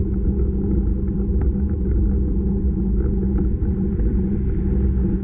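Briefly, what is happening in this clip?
Steady low wind rumble and road noise on a bicycle-mounted camera's microphone while riding along a paved road, with a few small clicks and rattles.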